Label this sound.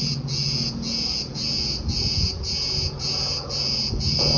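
insects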